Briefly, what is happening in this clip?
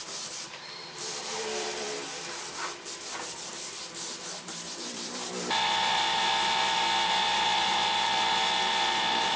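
A compressed-air spray gun hissing as it sprays finish onto wood.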